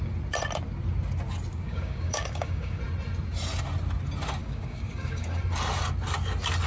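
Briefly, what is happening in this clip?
Steel pistons and small parts of a hydraulic excavator swing motor clinking against each other and the cylinder block as they are handled.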